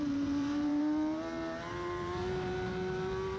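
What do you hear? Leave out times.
Kawasaki ZX-10R's inline-four engine on a fast track lap, heard from on board.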